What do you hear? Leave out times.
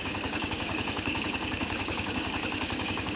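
Small motor driving a homemade model rice thresher drum, running steadily with a fast continuous rattling clatter as rice grains pass through and spill out of the chute.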